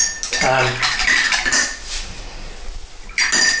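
A paintbrush clinking against a hard ceramic or glass paint dish, tapping and scraping as paint is mixed or the brush is rinsed. There is a run of light clinks over the first couple of seconds and another short run near the end.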